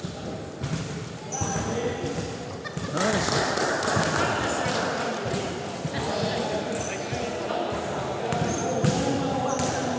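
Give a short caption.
A basketball bouncing on a hardwood gym floor during free throws, with people's voices talking in the gym.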